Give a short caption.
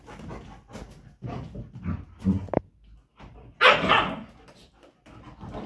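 German shepherds fighting.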